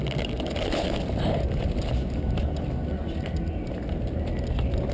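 Handling and movement noise on an action camera: rustling and a sharp knock about a second in as an airsoft rifle is pushed through bushes, then scattered light clicks of footsteps over a low rumble.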